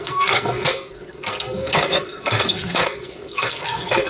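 Old water pump being worked, its metal mechanism clanking in sharp knocks about once a second over a faint steady hum.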